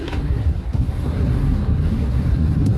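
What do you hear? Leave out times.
Mitsubishi Lancer's four-cylinder engine running and being revved.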